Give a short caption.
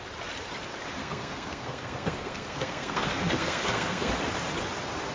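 Choppy lagoon water lapping and splashing against a pontoon, swelling louder in a few surges.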